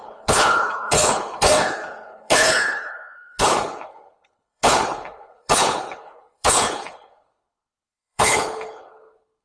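Ruger Security-9 Compact 9 mm pistol fired ten times, one shot every half second to a second with a longer pause before the last. Several shots are followed by the short metallic ring of a steel target being hit. The ten shots empty a ten-round magazine, and the slide locks back on the last round.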